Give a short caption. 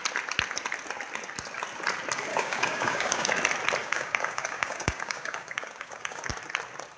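Audience applauding, many overlapping claps with crowd chatter underneath.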